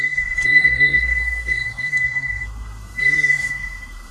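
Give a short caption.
A dashboard warning chime in a 2015 Mitsubishi ASX dings repeatedly at a high pitch, each ding fading into the next.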